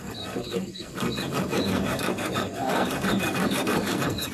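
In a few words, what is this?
hammer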